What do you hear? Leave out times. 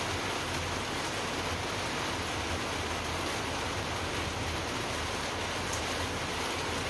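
Steady, loud rushing noise with a low, flickering rumble underneath, unchanging throughout.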